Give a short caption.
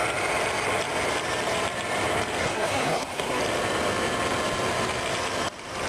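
Radio-controlled model truck driving on asphalt: its motor and gears run steadily.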